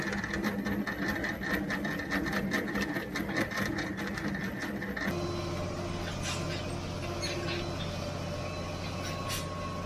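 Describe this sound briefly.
Tractor-drawn manure spreader running, its beaters flinging muck with a rapid, even clatter over the tractor engine's steady drone.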